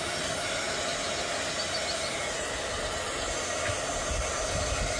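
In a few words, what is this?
heat gun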